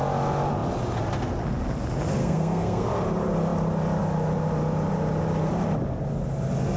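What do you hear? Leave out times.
Dirt-track limited modified race car's engine heard from inside the car, running hard, its pitch climbing and falling repeatedly as the throttle is worked through the laps.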